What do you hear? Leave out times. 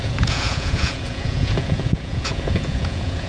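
Off-road 4x4s creeping down a steep muddy slope, with a low engine rumble and occasional thumps.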